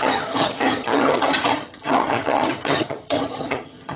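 Flat metal spatula scraping and stirring a thick, dry spice masala around a metal kadai, with repeated rasping strokes about two a second. The masala is being fried with crushed toast biscuit mixed through it.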